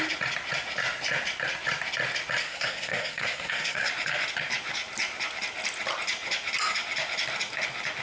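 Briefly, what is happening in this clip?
Boston terriers panting hard after exercise, short breaths repeating in a fast, steady rhythm.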